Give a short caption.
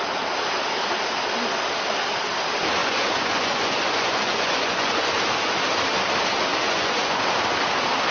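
Steady rush of water from a small waterfall and a shallow rocky stream, an even hiss.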